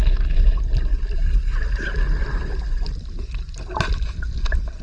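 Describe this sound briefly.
Muffled water sloshing and gurgling heard from underwater through a camera housing, over a steady low rumble, with scattered small clicks and a few sharper knocks.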